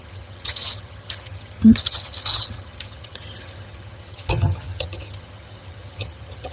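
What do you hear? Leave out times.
Fine jewellery wire being pulled and coiled by hand: scattered light scratches and small metallic clinks, with a couple of soft knocks against the work surface.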